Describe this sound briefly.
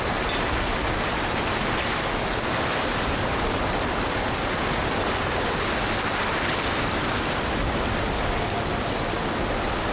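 Steady rush of boat wake and churned water, swelling and easing several times, over a low boat-engine rumble.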